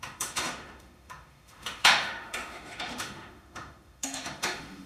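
Metal spanner clinking against M8 bolt heads and the steel wheel-kit bracket as the bolts are tightened: a run of irregular sharp clicks, with one louder clank about two seconds in.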